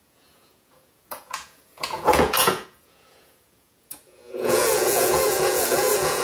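A few clicks and a louder clatter as the stand mixer is handled, then about two-thirds of the way in its motor starts and runs steadily, creaming butter and sugar.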